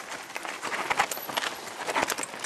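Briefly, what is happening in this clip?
Mountain bikes clattering over a rocky forest trail: a dense, irregular rattle of knocks as tyres, frames and chains hit the stones.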